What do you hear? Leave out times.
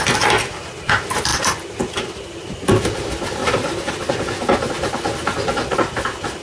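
Hands handling wires, plastic plug-in terminal connectors and a small circuit board: faint scattered clicks, taps and rustles, with a few sharper clicks spread through.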